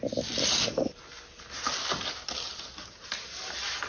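Paper wrapping on a gift crinkling and rustling as it is handled: a cluster of quick, faint rustles in the first second, then scattered soft crinkles.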